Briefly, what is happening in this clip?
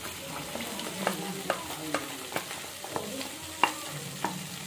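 Wooden spatula tapping and scraping against a bowl and a nonstick kadai in sharp, irregular clicks, as thick masala paste slides into hot oil and butter and sizzles.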